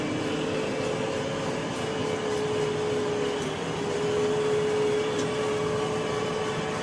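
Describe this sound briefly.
JCB 3DX backhoe loader's diesel engine running as the machine drives along, heard from inside the cab.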